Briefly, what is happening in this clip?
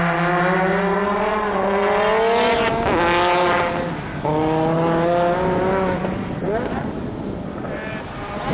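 Audi Sport Quattro E2's turbocharged five-cylinder engine running hard as the car is driven around the track, its note rising and falling with the throttle.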